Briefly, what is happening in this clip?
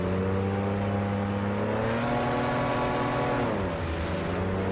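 Racing hovercraft engine running hard, its revs rising and falling as the throttle is worked.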